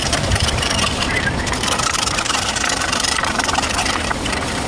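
Hand tool scraping and picking old cane and its spline out of the groove of a wooden chair-seat frame: a run of small irregular clicks and scratches over a steady low rumble.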